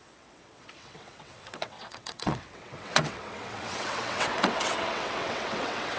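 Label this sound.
car door latch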